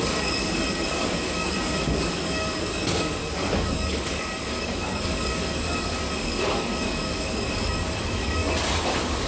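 Steady machinery rumble with a faint high whine, broken by a few sharp knocks, around a parked airliner whose engines have been shut down.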